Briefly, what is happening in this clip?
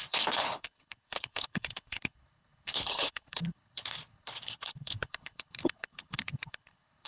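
Hobby nippers cutting plastic model-kit parts off their runners: a long, irregular run of sharp plastic snips and clicks, with a few slightly longer rattles of the runner being handled in between.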